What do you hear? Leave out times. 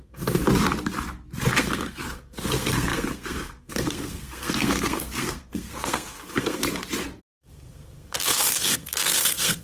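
Hands pressing, squeezing and pulling apart thick slime, with crackly, crinkly tearing sounds. A green slime dome is pushed in and torn first.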